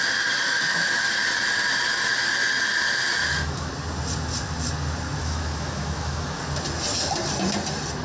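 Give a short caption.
Food sizzling as it fries.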